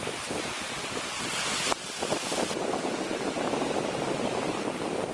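Wind blowing on the microphone over the wash of surf against a rocky shore. About one and a half seconds in, the sound changes abruptly to a thicker, gustier wind noise.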